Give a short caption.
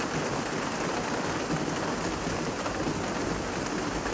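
Heavy rain falling steadily, a dense even hiss of drops with no breaks.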